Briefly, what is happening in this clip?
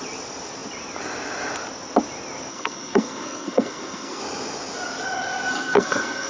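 Honey bees buzzing around an opened wooden hive, with a steady high insect whine behind them.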